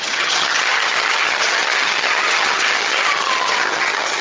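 Audience applauding in a hall: dense, steady clapping from many hands that dies away near the end.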